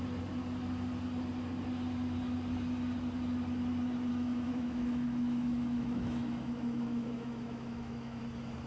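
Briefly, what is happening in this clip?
Cummins ISB 5.9-litre straight-six turbo-diesel of a Thomas MVP EF front-engine school bus pulling under way, heard from the rear seats inside the bus.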